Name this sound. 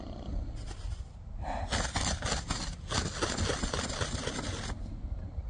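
horse hooves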